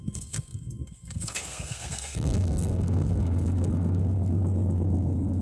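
A 1995 Chevrolet pickup's engine is started with the key, with keys jingling at first. The starter cranks briefly, and the engine catches about two seconds in, then runs steadily and loudly.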